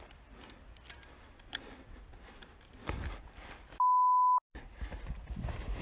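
A censor bleep: a steady 1 kHz tone about half a second long, a little past halfway. Before it come faint clicks and rustling as a mountain bike's dropped chain is handled at the rear wheel. After it come louder footsteps and rattling as the bike is pushed uphill at a run.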